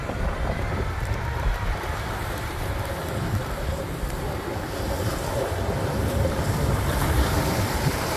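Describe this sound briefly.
Wind buffeting the microphone over the low rumble of a Cat wheel loader's diesel engine as it pushes snow with a box plow.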